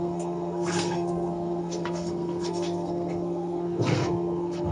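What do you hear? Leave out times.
Steel barbecue grill grate being lifted off a metal workbench: a few light clicks and knocks.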